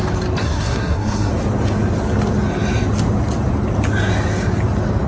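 Steady low outdoor rumble, with a few faint metallic clicks as a slack roller chain is worked by hand on a gate operator's sprocket.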